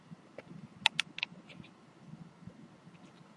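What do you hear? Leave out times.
Handling noise from turning a large diamond painting canvas around: scattered sharp clicks and taps over a faint rustle.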